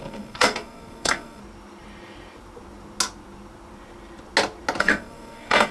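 Snap-on plastic cover of a small relay being worked off its base by hand: about seven sharp, irregular plastic clicks and snaps, the loudest about half a second in and again about five and a half seconds in.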